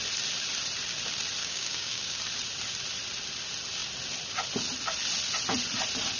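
Chopped onion, capsicum, green chilli and tomato sizzling steadily in hot oil in a frying pan. A spatula scrapes and stirs across the pan a few times in the second half.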